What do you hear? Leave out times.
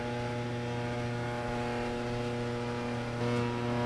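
Electric motor of a stainless-steel food mixing machine running steadily, churning blood sausage filling, a constant even hum with a few faint clicks.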